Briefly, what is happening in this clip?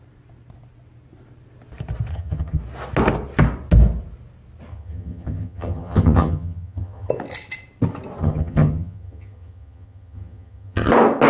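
Metal tool-chest drawers being pulled open and pushed shut.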